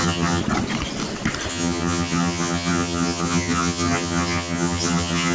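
Plastic bicycle handlebar clamp and its rubber strap being handled and pulled apart by hand: a run of irregular small clicks and knocks, with one sharper knock about a second in.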